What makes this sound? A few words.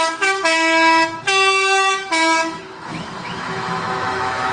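air horn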